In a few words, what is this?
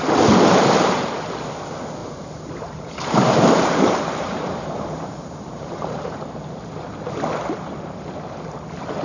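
ocean waves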